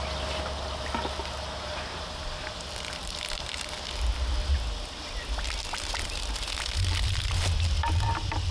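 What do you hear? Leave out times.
Water sloshing and rocks rattling inside the pony motor's fuel tank as it is shaken to scour out old gunk.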